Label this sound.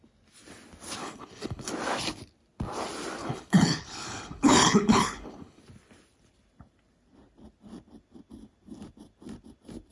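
cough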